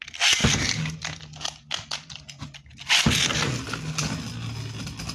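Two Beyblade spinning tops launched into a plastic stadium one after the other, each landing with a sudden loud hissing start, the first about half a second in and the second about three seconds in. The tops then spin with a steady low hum, rattling and scraping on the stadium floor.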